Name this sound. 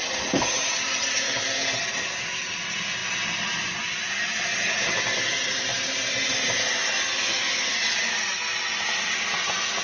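gear motor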